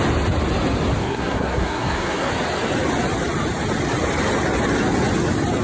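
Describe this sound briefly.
Sea surf washing and breaking on a rocky shore, with wind buffeting the microphone.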